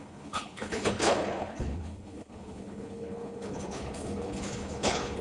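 Deve Schindler hydraulic elevator's cab doors sliding shut, with clicks and a dull thud as they close about two seconds in. A steady low hum and a faint whine follow as the hydraulic drive starts to run.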